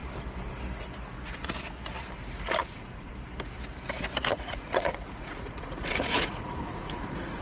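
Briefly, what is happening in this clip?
Sparse small clicks and rustles.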